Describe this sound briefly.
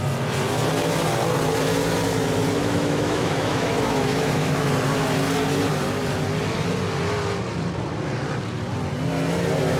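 Dirt-track modified race cars' V8 engines running hard around the oval, the engine note rising and falling as the cars go through the turns and swelling louder several times as they come past.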